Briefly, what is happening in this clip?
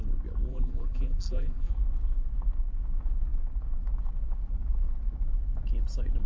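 Vehicle driving slowly on a gravel road: a steady low rumble of engine and tyres.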